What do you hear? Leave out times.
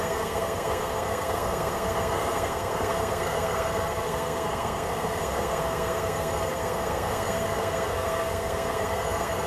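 Chevrolet Blazer's engine idling steadily.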